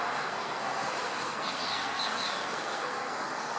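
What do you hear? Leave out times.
Four-engined Airbus A340 jet airliner on final approach and flaring to land: a steady, even rush of jet engine noise.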